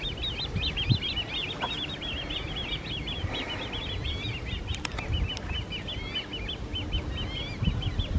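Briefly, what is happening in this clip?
Birds calling at a lakeside: a rapid, continuous high chattering of short chirps.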